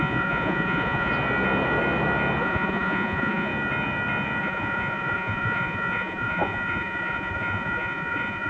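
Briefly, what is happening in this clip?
Road traffic passing.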